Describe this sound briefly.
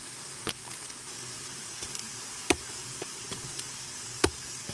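Hatchet chopping and splitting kindling on a wooden stump chopping block.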